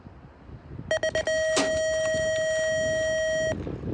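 BMX start gate (Fresh Park gate with YellowCat Snap timer) running its start sequence: a few quick beeps, then one long steady tone of about two seconds that cuts off suddenly. A sharp metallic bang just after the long tone begins is the gate dropping to release the rider.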